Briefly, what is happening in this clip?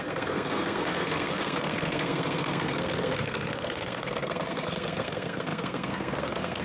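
A procession of two-stroke Lambretta and Vespa scooters riding past one after another, their engines running and revving unevenly.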